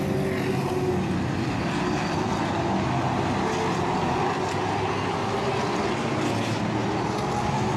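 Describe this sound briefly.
A field of short-track race trucks' engines running together as the pack circles the oval, a steady layered engine note heard from the grandstand.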